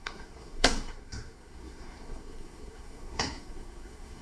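A few sharp plastic clicks and snaps from a Dell Latitude D630's palm rest being pried up by hand, its clips popping and the edge flexing. The loudest click comes about a second in, with another at about three and a half seconds.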